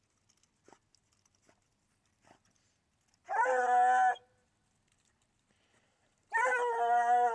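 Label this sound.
hound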